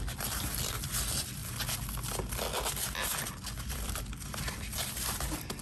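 Rustling and scratching of a fabric pencil case's mesh pocket and a bundle of wired earphones as the earphones are pushed into the pocket, with many small clicks; loudest a little before the middle.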